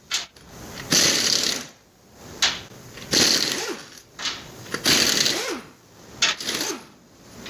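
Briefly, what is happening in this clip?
Impact wrench rattling in about ten short bursts as the lug nuts come off a 2008 Nissan Altima's rear wheel.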